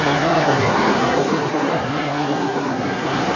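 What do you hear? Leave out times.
Dirt track race cars' V8 engines running laps.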